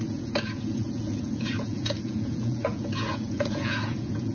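Onion, ginger and garlic frying in oil in a nonstick pot, sizzling steadily, while a plastic spatula stirs them, scraping and tapping against the pot several times.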